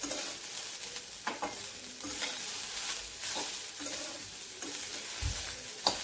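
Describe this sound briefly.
Shredded cabbage sizzling in hot oil in a metal kadhai, with a steel spatula stirring and scraping against the pan in frequent clinks.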